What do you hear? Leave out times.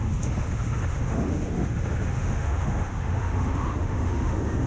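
Ford Crown Victoria dirt-track race car's V8 engine running hard at racing speed, heard from inside the caged cockpit as a loud, steady, low drone.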